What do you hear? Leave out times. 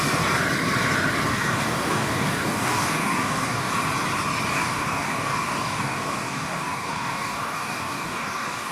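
Potassium nitrate and dextrose solid rocket motor burning on a static test stand.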